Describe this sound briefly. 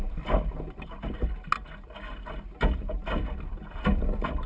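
Water splashing and rushing along the hull of a small sailing dinghy under way, with wind rumbling on the microphone.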